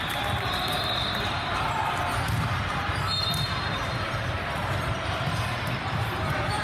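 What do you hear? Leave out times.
Busy indoor sports-hall din during volleyball play: many voices, balls thudding on the hardwood floor and short high squeaks scattered throughout.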